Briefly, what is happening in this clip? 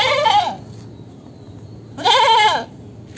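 Goats bleating.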